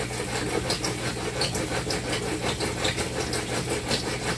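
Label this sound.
hacksaw blade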